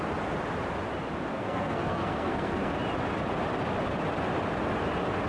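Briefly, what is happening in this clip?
Steady, even rushing noise of open-air ambience, with no distinct events.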